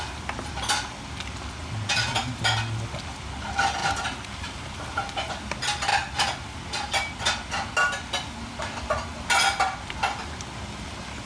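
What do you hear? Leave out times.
Wooden spoon stirring a pot of coconut milk and taro leaves at the boil, clicking and scraping against the metal pot in irregular strokes.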